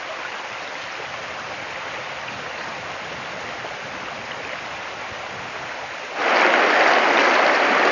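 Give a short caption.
Flowing river water.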